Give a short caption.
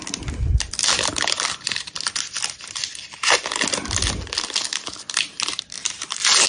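Trading card pack wrapper being torn open and crinkled by hand.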